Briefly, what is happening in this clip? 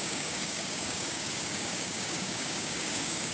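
River water pouring over a low, wide waterfall ledge into churning white water: a loud, steady rush.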